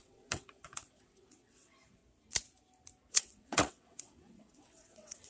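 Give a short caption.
Dry, sharp clicks and taps from hands handling rolled dried-leaf smokes and a thin rod on a wooden table. There are a few scattered clicks.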